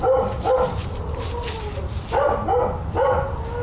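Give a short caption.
A child's voice making dog- or wolf-like animal noises: a series of short yips and barks.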